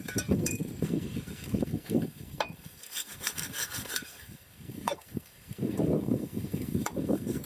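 Cleaver blade scraping and cutting along a pangasius catfish on a wooden chopping block, in repeated uneven strokes with a few sharp knocks of the blade on the wood.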